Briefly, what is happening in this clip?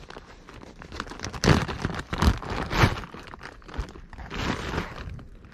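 Clear plastic zip-top bag crinkling on and off as hands rummage through it for screws.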